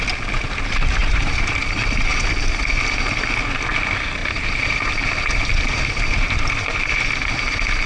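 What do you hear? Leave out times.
Mountain bike rolling down a rocky trail: a low rumble with rattles and sharp knocks as the wheels go over stones, over a steady high-pitched buzz.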